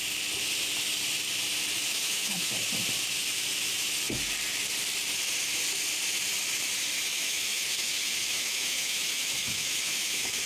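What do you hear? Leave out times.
Lamb ribs sizzling on a hot electric grill, a steady hiss, with a few light clicks now and then.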